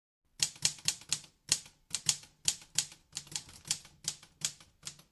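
Typewriter keys striking one at a time, a run of sharp clacks at an uneven pace of about three a second, starting about half a second in.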